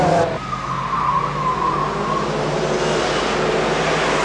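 Porsche 944 Turbo Cup race cars with turbocharged four-cylinder engines passing at speed. One engine's pitch falls as it goes by, then the sound cuts about half a second in to the steady noise of the pack of cars driving past.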